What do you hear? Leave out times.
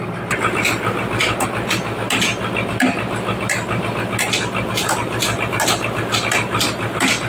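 Steady low hum of sawmill machinery running.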